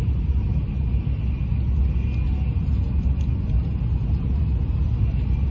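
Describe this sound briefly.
Shinkansen bullet train running at speed, heard from inside the passenger cabin: a steady, deep running noise.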